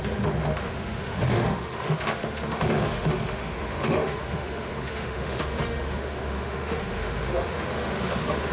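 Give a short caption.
Heavy earthmoving machinery working: a steady low engine rumble with repeated irregular metal clanks and knocks over it.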